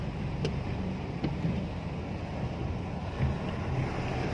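A car driving slowly through floodwater, heard from inside the cabin: a steady rush of water swirling around the car over the low hum of the engine, with a few light knocks.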